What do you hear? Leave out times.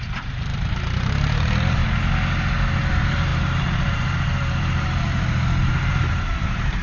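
John Deere 5045 tractor's three-cylinder diesel engine working under load while pushing soil with a blade to build a paddy levee.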